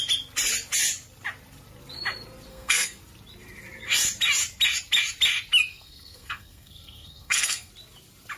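Grey-cheeked bulbul (cucak jenggot) calling in short, harsh, rasping notes: scattered singles, then a quick run of about six notes about four seconds in.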